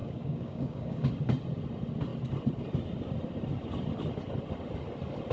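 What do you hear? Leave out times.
Trains running on the rails: a steady rumble of steel wheels on track, with frequent sharp clacks as wheels pass over rail joints, from a passing freight train of flat wagons.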